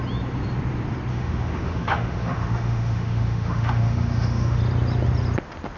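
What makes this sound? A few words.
helicopter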